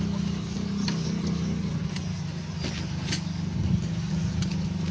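Motorcycle engine running steadily at low speed, with a few light clicks over it.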